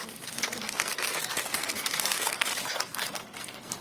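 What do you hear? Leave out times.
Paper sandwich wrappers being folded around sandwiches.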